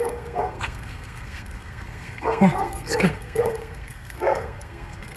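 A dog giving short yips and whines: a few soft ones at the start, then a louder group about two and a half to four and a half seconds in, some falling in pitch.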